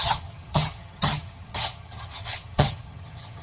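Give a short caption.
Pencil scratching across paper in a run of about seven quick drawing strokes, after a few faint light taps of the pencil.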